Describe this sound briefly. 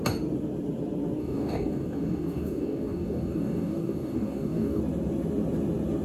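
Steady low drone of the running forge.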